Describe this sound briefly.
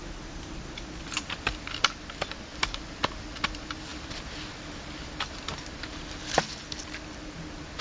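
Scattered irregular clicks and knocks of wooden poles and loose soil being handled and set down, over a steady low hum.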